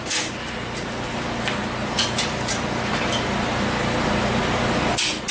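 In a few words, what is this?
torque wrench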